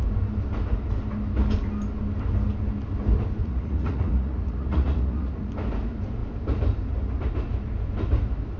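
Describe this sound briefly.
Diesel railcar running along the line, heard from inside the cab: a steady engine drone and rumble, with the wheels clicking over rail joints throughout.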